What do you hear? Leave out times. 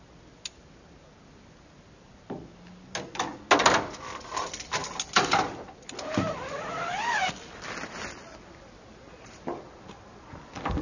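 Snow Peak Amenity Dome tent being pitched.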